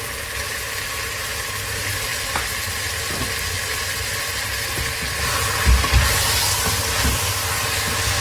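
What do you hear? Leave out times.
Meat and onions frying in a pot, a steady sizzle.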